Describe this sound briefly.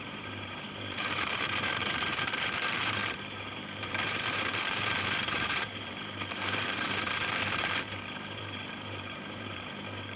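Homemade corn sheller running: an electric motor hums steadily while dried corn cobs are pressed against its spinning stripping head.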